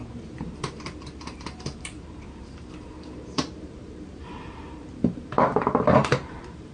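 Light, scattered clicks and taps of a plastic mascara tube and wand being handled during mascara application, with a louder flurry of clicks about five and a half seconds in.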